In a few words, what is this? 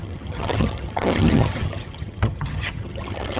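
kayak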